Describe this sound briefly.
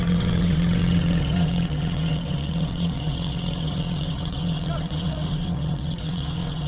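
Sports car engines.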